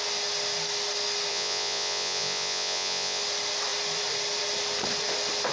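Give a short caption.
Vacuum cleaner running steadily, drawing air through a long PVC pipe: a rushing hiss with a steady hum.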